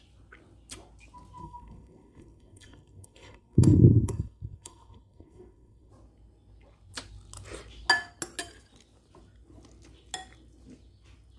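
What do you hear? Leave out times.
Metal spoon clicking and scraping against a ceramic rice bowl in scattered strokes, with chewing between them.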